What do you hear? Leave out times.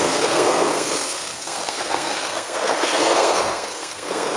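Snowboard edges scraping over packed snow.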